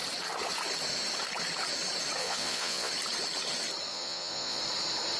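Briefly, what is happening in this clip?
Shallow stream water sloshing and splashing around wading legs as a fine-mesh hand net is dipped and lifted, water pouring through the mesh.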